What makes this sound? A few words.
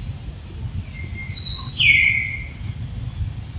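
bird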